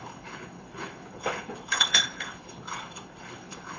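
Irregular crunching of a dry crouton being chewed, a scatter of sharp crunches.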